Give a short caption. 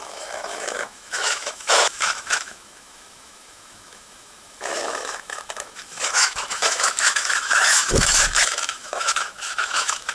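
Scissors cutting through a strip of coarse 60-grit sandpaper: a long run of short scraping snips.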